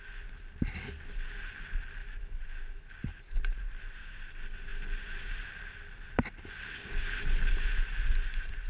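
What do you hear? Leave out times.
Helmet-camera sound of a mountain bike ridden fast down a dirt trail: wind buffeting the microphone and tyres rolling over dirt, with a steady high whine through the ride.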